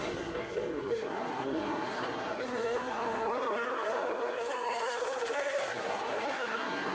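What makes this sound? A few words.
racing car engine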